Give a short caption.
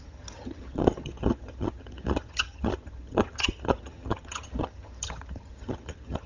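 A person eating ramen close to a clip-on microphone: noodles slurped and chewed.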